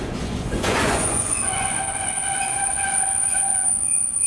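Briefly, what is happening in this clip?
Container freight train's wagons rolling past with a low rumble.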